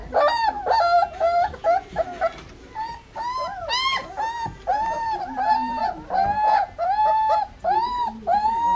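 Three-week-old White Swiss Shepherd puppies whining: a run of short, high cries, about two a second, each rising and falling in pitch.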